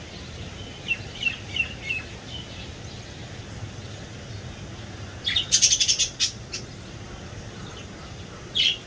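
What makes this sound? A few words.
budgerigar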